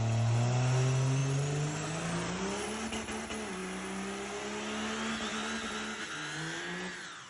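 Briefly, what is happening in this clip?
A pickup truck's engine runs at idle.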